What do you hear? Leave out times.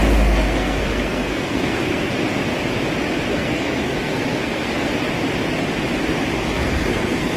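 Steady rush of a fast mountain river.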